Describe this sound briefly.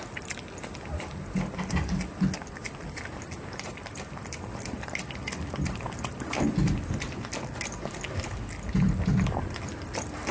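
Chihuahua licking and lapping at a soft jelly-topped dog cake in a plastic cup: a rapid, uneven run of small wet licking clicks.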